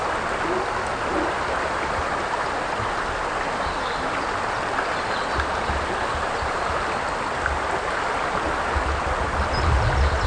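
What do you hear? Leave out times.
Flowing river water running steadily over stones, an even rushing noise.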